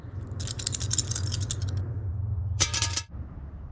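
Plastic two-colour counters rattling as they are shaken, then a short clatter with a slight ring as they drop onto a glass tabletop about three seconds in, over a low hum.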